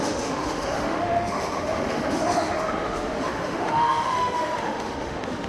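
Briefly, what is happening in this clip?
Dogs barking and yipping over the steady chatter of a crowd in a large hall.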